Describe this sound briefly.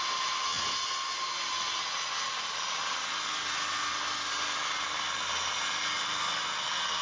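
Handheld electric circular saw running and cutting through wooden boards: a steady whine over the noise of the blade in the wood.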